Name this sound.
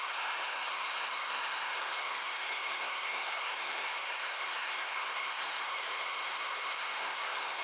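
hair dryer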